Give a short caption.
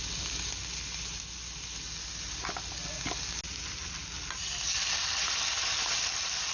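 Sliced bitter melon sizzling as it is stir-fried in a nonstick frying pan, with occasional clicks of chopsticks against the pan.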